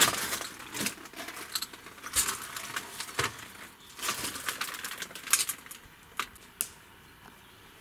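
Footsteps crunching and scraping on debris, in an irregular run of crackles and sharp clicks for about seven seconds, then they stop.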